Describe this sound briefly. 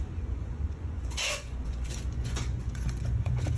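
Small plastic trigger-spray bottles being handled.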